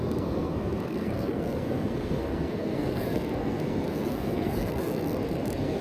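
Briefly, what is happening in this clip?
Steady rushing noise of surf washing up a sandy beach, with no breaks or pauses.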